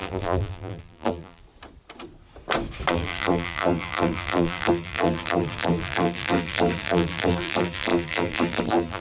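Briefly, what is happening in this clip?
Knocking on a bamboo house frame as a crossbeam is driven into its joint.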